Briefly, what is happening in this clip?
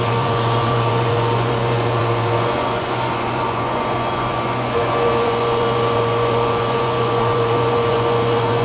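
Haas Mini Mill CNC spindle running a 3/8-inch IMCO Streaker end mill through adaptive clearing of a production part, with coolant mist spraying.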